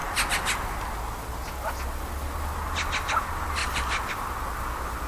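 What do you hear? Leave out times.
Steady outdoor background hiss.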